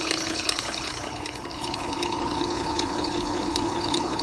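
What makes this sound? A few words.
meat grinder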